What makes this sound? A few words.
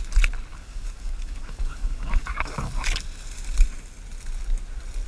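grass rustling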